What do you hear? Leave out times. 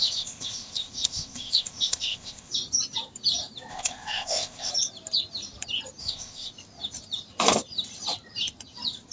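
Many small birds chirping in a fast, continuous stream of short high notes. Soft clicks and crinkles of plastic gift ribbon being handled come through here and there.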